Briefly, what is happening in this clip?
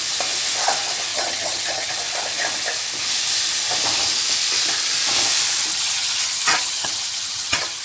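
Chopped tomatoes sizzling in hot oil with prawns and masala in a metal kadai, while a metal spatula scrapes and stirs against the pan.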